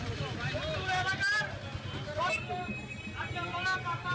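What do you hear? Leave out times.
Voices of people talking on a busy street over the steady low rumble of passing vehicle traffic.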